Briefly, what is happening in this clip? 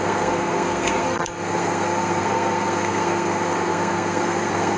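Microwave oven running on high power: a steady hum with a few faint ticks.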